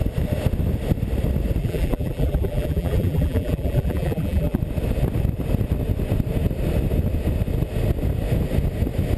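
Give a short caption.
Steady low wind noise buffeting the microphone of a tank-mounted camera on a BMW K1600GTL touring motorcycle under way. The bike's inline-six engine and tyre noise run beneath it.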